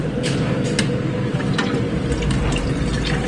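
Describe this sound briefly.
Metal serving tongs and a ladle clinking against bowls and the steel pot while bakso is dished up: a handful of sharp clicks over a steady watery background noise.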